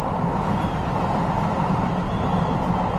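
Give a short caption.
Tobu 10030 series electric train running between stations, heard from inside the car: a steady rumble of wheels on rail and running gear.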